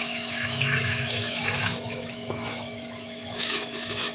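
Water from a hose splashing onto a honeycomb cellulose air-cooler pad, rinsing the acid-loosened dirt out of it. The spray runs for about two seconds and then falls away, with a short splash again near the end, over a faint steady hum.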